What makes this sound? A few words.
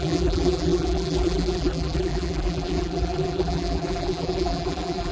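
freight train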